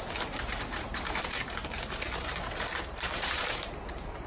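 Plastic Twizzlers candy wrapper crinkling as it is handled, a faint run of small crackles and clicks that grows busier near the end.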